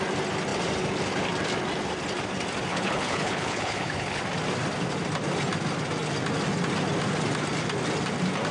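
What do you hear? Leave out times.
Vintage tractor engine and the belt- and chain-driven threshing machinery it powers, running steadily under load as wheat sheaves are fed in, with a dense mechanical clatter over a low engine hum.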